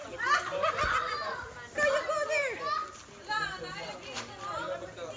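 Several children's voices calling out and shouting as they play, loudest in the first half.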